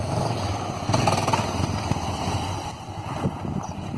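Motorcycle engine running under throttle as the bike is held in a wheelie, getting louder about a second in.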